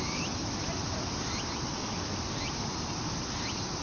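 Insects droning steadily in summer vegetation, with a short sweeping chirp repeating about once a second over the drone.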